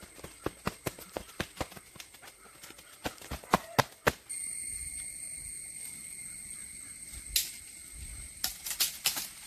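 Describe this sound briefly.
Sharp wooden knocks of poles and branches being worked.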